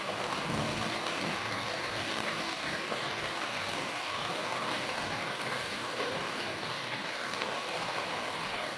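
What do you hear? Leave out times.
Potatoes frying in hot oil, sizzling steadily under a heap of freshly added chopped fenugreek leaves.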